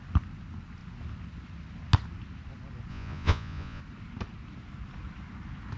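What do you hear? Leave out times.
Volleyball being struck by hand.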